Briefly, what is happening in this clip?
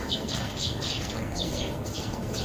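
Small birds chirping in short, irregular calls over a steady outdoor background, with two sharp clicks.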